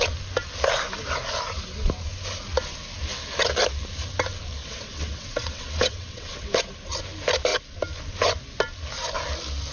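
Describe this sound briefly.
A long metal spoon stirring small fish and tomatoes in a large metal cooking pot, scraping and knocking against the pot's sides many times over a steady sizzle of frying.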